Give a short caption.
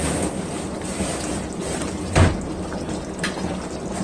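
Thick ground-beef tomato sauce simmering in a large pan, with irregular pops and plops as bubbles burst through it over a steady low hum.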